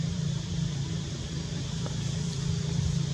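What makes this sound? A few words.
engine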